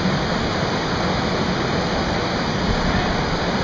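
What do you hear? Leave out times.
Mountain stream rushing over rocks: a steady water noise.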